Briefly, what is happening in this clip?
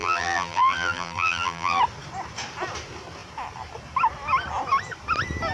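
Newborn puppies squeaking and whimpering as they jostle to nurse from their mother.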